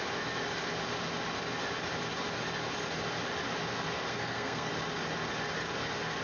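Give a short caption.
CNC milling machine cutting 6061 aluminum with an end mill.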